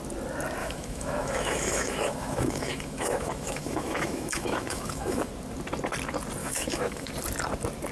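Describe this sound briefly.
Close-miked eating sounds of spicy stew with meaty bones and rice: wet chewing and biting meat off the bone, with many sharp smacking clicks throughout.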